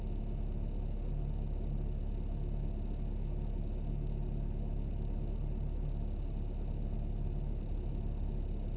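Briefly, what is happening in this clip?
Loud, steady engine rumble of a Mk1 Ford Escort with a swapped-in Ford Zetec four-cylinder, heard from inside the cabin, with its energy concentrated low.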